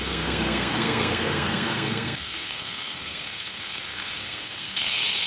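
Sliced onion, carrot, capsicum and green chilli sizzling as they sauté in a frying pan, with a steady hiss that gets clearly louder about four and a half seconds in.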